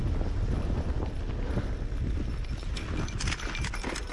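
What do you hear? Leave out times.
Mountain bike descending a dirt trail at speed: wind rushing over the microphone, tyres running on loose dirt and gravel, and the bike rattling and knocking over bumps.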